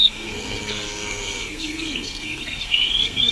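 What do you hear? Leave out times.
Cattle mooing: several short moos.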